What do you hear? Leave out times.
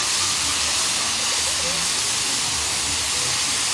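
A long row of ground-level firework fountains (gerbs) spraying sparks with a steady, continuous hiss.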